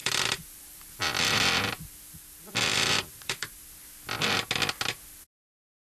chair sqeaking
squeaking sound created by sitting on chair
chair, furniture, owi, sitting, squeaky